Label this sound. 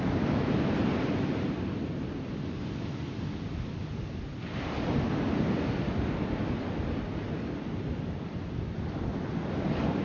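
ocean waves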